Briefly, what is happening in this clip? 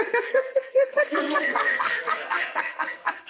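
People laughing hard in quick, repeated bursts.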